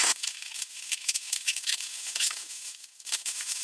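Small cardboard box being opened and the plastic wrapping inside handled: a short louder rustle at the very start, then faint crinkling and small clicks and squeaks of plastic and cardboard.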